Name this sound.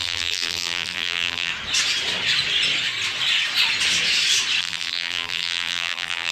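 budgerigar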